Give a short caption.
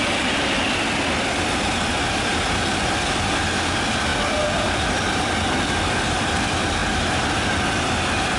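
Freight train of covered steel-coil wagons, hauled by SNCF BB 27000 electric locomotives in multiple, passing close at speed.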